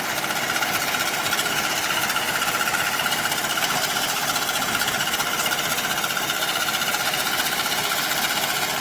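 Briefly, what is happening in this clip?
JCB backhoe loader's diesel engine running steadily while the backhoe arm digs, with no let-up.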